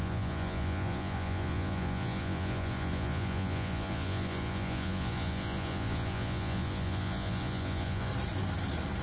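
Steady low rumble of gas burner flames heating a takoyaki griddle, with no change in level throughout.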